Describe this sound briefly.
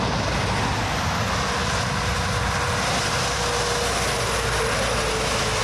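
Lorries and cars passing on a wet road: a steady hiss of tyres through spray over the low drone of diesel engines.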